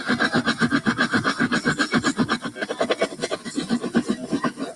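Blue microfiber cloth scrubbed rapidly back and forth on shag carpet over a hardened, crunchy patch of dried slime, about eight quick rasping strokes a second. It starts abruptly and stops just before the end.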